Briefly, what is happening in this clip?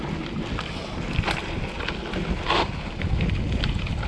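Mountain bike riding down a dirt forest trail: wind buffeting the handlebar camera's microphone as a constant low rumble, with tyre noise and scattered clicks and knocks from the bike jolting over the rough ground.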